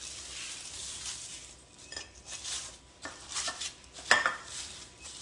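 Plastic cling wrap rustling and crinkling as it is pulled and pressed over a glass mixing bowl, with a run of sharp crackles, the loudest about four seconds in.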